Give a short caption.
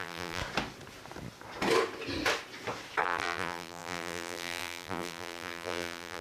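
Kitchen handling clatter: bowls and a spoon knocked and set down on the counter.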